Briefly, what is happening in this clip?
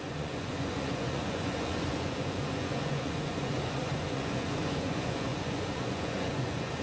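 York gas furnace running on a heating cycle, burners lit with the inducer motor and main blower going: a steady rushing hum.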